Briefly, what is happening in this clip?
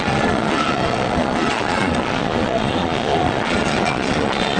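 Passenger coaches rolling past at close range, their wheels clicking repeatedly over the rail joints with a steady rumble.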